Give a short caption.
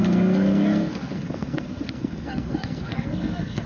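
Car engines revving up and down repeatedly with people's voices, in separate clips cut together.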